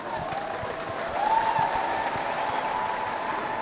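A congregation applauding, with a long held tone over the clapping starting about a second in.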